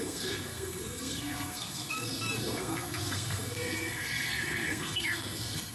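Small birds chirping: scattered short high chirps, a quick trill about three and a half seconds in, and a brief falling call near the end, over a steady faint outdoor background.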